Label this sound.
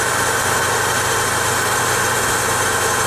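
electric kettle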